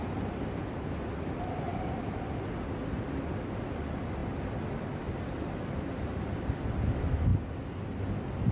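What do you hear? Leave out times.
Steady rushing outdoor background noise of wind on the microphone.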